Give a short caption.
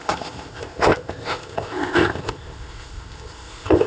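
Hoof knife paring the sole and frog of a Shire horse's rear hoof: a run of short scraping cuts and sharp clicks.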